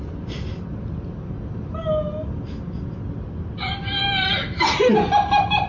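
A woman's high-pitched emotional crying, muffled by her hand over her mouth. A short whimper comes about one and a half seconds in, then a long held squeal, then a run of sobbing cries that drop in pitch.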